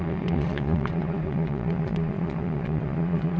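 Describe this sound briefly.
Airbus A320's jet engines running at taxi power, heard inside the cabin as a steady hum with a low drone and a higher steady tone, and a few faint clicks.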